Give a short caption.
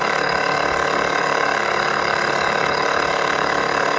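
Ferrex battery-powered mini air compressor running steadily under load.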